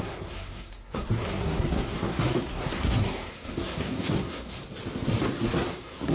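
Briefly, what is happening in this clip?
Handling noise from a Lorelli Angel stroller carrycot being lifted and fitted: irregular knocks and thumps with fabric rustle.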